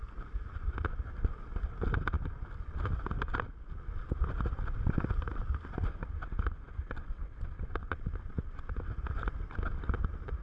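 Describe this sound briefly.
Salsa Bucksaw fatbike descending a rocky dirt singletrack: steady rumble of wind on the microphone and fat tyres on the dirt, with many short clicks and knocks as the bike rattles over bumps and stones.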